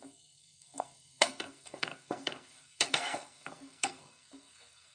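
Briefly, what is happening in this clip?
Steel spatula scraping and knocking against a kadai as a thick pea, onion and masala gravy is stirred and pressed, with a light sizzle from the pan. The strokes come irregularly.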